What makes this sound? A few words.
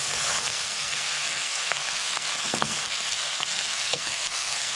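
frying food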